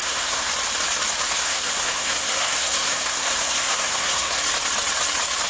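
Trucks' diesel engines running, heard as a steady, even noise.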